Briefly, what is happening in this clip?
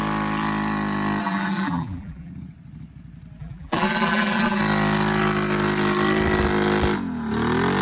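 ATV engine revving, its pitch climbing and falling several times.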